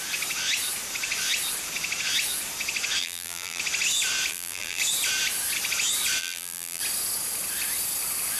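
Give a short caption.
Cicadas calling.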